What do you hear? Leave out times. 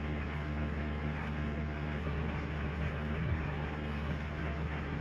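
Steady machine hum with a constant low drone and an even hiss, like a motor running unchanged throughout.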